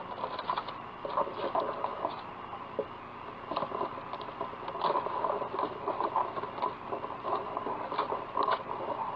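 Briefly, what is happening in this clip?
Eastern screech owl shuffling and scratching in the wood-shaving litter of its nest box: dry rustles and scratches in fits.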